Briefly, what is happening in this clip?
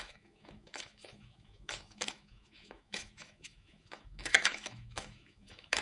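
A deck of Petit Lenormand cards being shuffled by hand.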